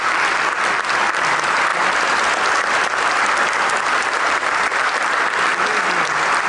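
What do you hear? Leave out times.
Audience applauding steadily.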